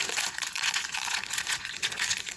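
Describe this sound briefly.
Plastic wrapper of a Lucas Salsagheti candy pack crinkling and rustling without a break as it is handled and worked open.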